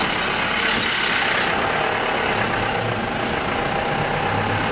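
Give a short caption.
Engine and road noise of a moving safari canter, an open-top safari truck, running steadily.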